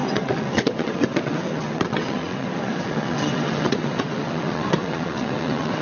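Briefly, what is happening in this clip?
Fireworks display.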